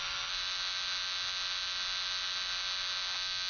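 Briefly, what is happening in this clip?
Electric beard trimmer buzzing steadily.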